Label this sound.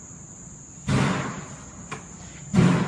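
banging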